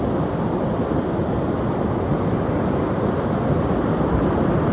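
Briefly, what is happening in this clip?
Ocean surf breaking and washing up a sandy beach, a continuous rush that swells as each wave comes in, several times over. Wind rumbles on the microphone underneath.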